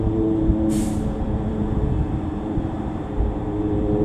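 Class 350 Desiro electric multiple unit standing at the platform, its onboard electrical equipment giving a steady hum, with a short hiss about a second in.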